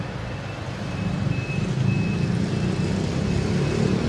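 A low engine rumble that grows louder about a second in, with a faint high whistle coming and going.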